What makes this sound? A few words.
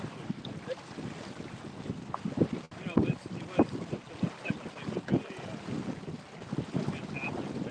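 wind and water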